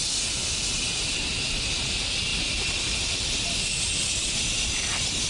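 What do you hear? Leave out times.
Steady, high-pitched hiss of an outdoor insect chorus, with a few faint clicks.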